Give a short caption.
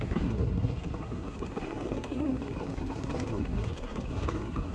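Mountain bike being ridden: a steady hum of tyres rolling over the ground under wind noise on the camera microphone, with a few sharp knocks and rattles from the bike.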